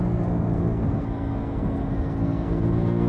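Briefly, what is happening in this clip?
Aprilia Tuono 660's parallel-twin engine heard from on board while riding.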